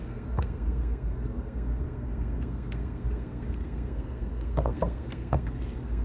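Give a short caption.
HO scale GP38-2 model diesel locomotive rolling along sectional track with a steady low rumble.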